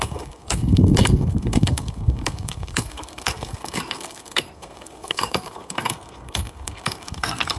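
Steel hand hammer striking rock again and again: about a dozen sharp, metallic clinks, unevenly spaced, each with a short ring. Loose stones crunch underfoot about a second in.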